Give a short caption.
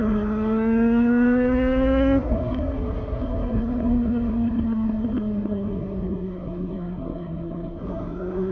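A 2004 Honda CBR600RR's 600 cc inline-four, breathing through a LeoVince slip-on muffler with no catalytic converter, pulling under way with wind rush underneath. The engine pitch climbs and drops back again and again.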